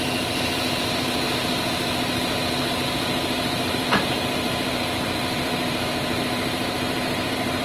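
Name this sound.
compressed air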